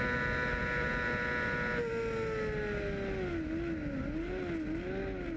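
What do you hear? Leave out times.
Race motorcycle engine held at high revs in a steady, high-pitched note.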